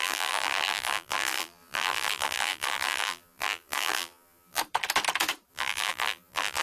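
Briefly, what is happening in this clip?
Typing on a computer keyboard: fast runs of keystrokes broken by short pauses.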